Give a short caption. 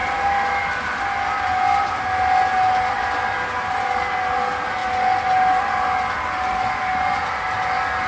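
H0 model train running on the layout: a steady whine of several held high tones from the running locomotive, wavering slightly in loudness.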